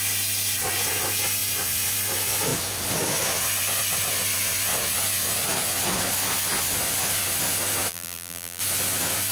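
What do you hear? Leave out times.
Pressure washer lance jetting high-pressure water onto timber decking: a steady hiss of spray with a hum beneath.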